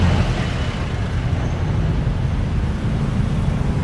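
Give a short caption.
Street traffic: motor vehicle engines running along the road.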